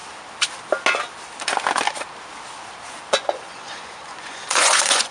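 Plastic film being peeled off a plastic meat tray: a few light clicks and crinkles, then a louder crackling rip of the plastic about four and a half seconds in.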